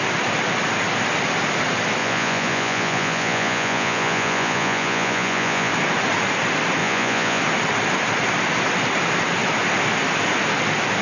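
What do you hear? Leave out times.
Heavy typhoon rain falling in a steady downpour, with runoff pouring off a corrugated metal roof edge.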